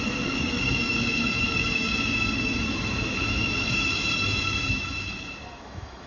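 Thameslink Class 700 electric multiple unit pulling away from the platform: the traction motors whine in several steady high tones over the rumble of the wheels. The sound fades about four and a half seconds in as the train draws away.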